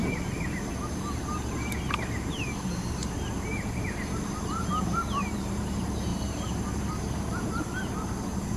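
Forest ambience: many birds calling in short, repeated chirps in small groups, over a steady high-pitched hum and a low steady rumble. A couple of brief clicks come about two seconds in.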